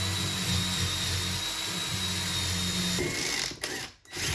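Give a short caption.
Cordless drill pre-drilling pilot holes for lag bolts through a microwave mounting bracket into the wall. A few short uneven starts come first.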